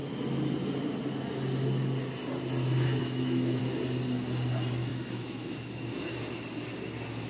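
A steady, low engine drone with a wavering level, fading after about six seconds.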